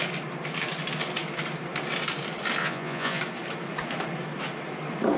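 Knife slicing through a roll of raw pork sausage on a cutting board: a patter of small clicks and scrapes. Near the end come two louder knocks as the sausage goes into a glass canning jar through a canning funnel.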